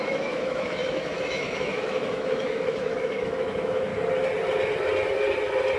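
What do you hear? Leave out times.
Aristo-Craft Alco RS-3 G-scale model locomotive running along its track, heard from on board.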